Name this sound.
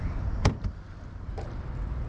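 cooler lid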